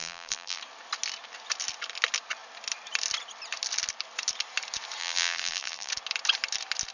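Hand ratchet wrench clicking in quick, irregular runs as a loosened nut on a front air-strut assembly is wound off.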